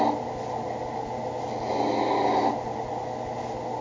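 Benchtop drill press running with a sanding drum, a leather holster's edge held against the drum. The sanding noise swells louder three times, about every two seconds, over the motor's steady hum.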